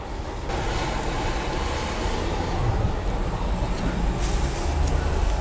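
Steady low rumble of a busy open-air kitchen, with a couple of light clatters about four and a half seconds in and near the end.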